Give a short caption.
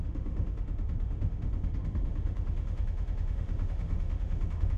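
Auto-rickshaw engine running steadily, heard from inside the open passenger cab with a low, rapidly pulsing rumble.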